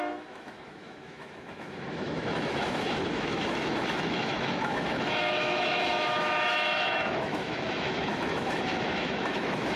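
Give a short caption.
Union Pacific freight train passing close by.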